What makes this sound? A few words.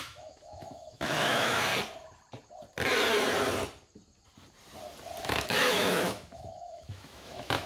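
dove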